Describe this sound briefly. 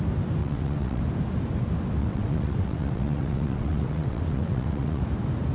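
Soft noise: a steady, deep hiss with most of its weight low down and a dull top.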